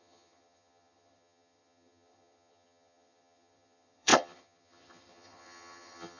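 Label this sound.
compound bow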